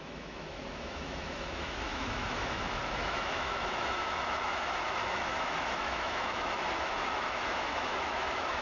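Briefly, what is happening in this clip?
Electric-hauled intermodal freight train passing close by, its wagons loaded with semi-trailers.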